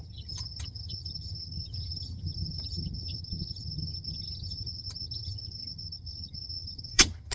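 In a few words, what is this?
rifle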